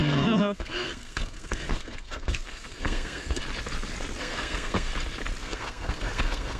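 Mountain bike riding over rough trail, rattling, with many irregular clicks and knocks as the tyres hit bumps.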